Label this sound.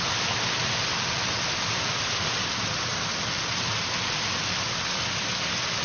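river water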